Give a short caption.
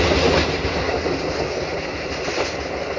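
Duewag BR628 diesel multiple unit passing close by, its wheels clattering rapidly over the rail joints and points.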